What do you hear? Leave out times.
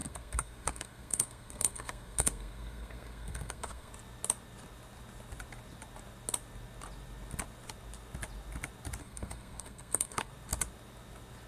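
Computer keyboard being typed on, with keystroke clicks coming in irregular runs and pauses.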